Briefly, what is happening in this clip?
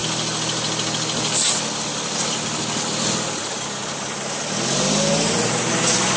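Heavy diesel engines of a wheel loader and a Scania truck running.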